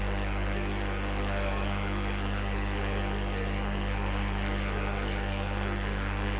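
Steady electrical mains hum and buzz with faint hiss, unchanging, from the recording setup during a pause in speech.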